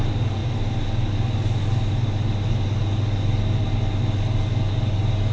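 Sigma passenger elevator car travelling upward: a steady low hum with a faint, steady high whine above it.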